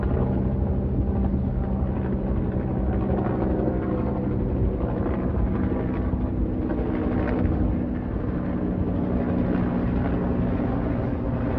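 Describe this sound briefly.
Helicopter passing overhead: a steady, continuous rotor and engine drone.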